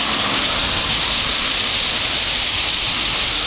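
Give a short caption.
Massed calling of a huge flock of birds crowded on power lines, so many voices at once that they blend into a dense, steady, hissing chatter.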